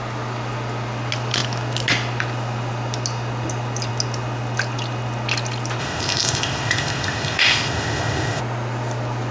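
Kitchen handling sounds over a frying pan of water: a seasoning bottle and a tin clicking and knocking, with liquid pouring and dripping in, over a steady low hum. The loudest knock comes about three-quarters of the way through.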